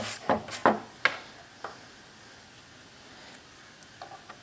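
A few light taps and rubbing sounds of hands handling a plastic center-console trim piece on a wooden workbench in the first second and a half, then near silence with a couple of faint ticks about four seconds in.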